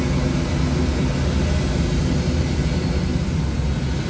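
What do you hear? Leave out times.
Airbus A380 jet engines running steadily close by: an even, loud low rumble with a thin high whine over it.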